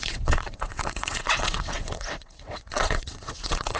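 Packaging wrap being cut and peeled off by hand, crinkling and tearing in irregular bursts, with the sharpest crunch about three seconds in.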